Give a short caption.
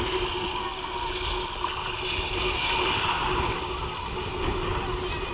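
Small waves lapping and washing on a sandy beach.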